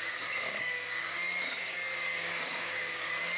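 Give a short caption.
Kenwood electric hand mixer running steadily, its twin beaters whisking thick brownie batter in a glass bowl. The motor gives a steady high whine that wavers slightly in pitch.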